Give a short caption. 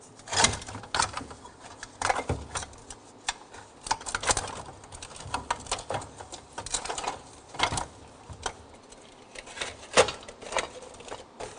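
Thin sheet-metal exhaust heat shields being handled, bent and fitted onto an exhaust manifold and catalytic converter assembly: irregular metallic rattling and clinking, with dull knocks now and then.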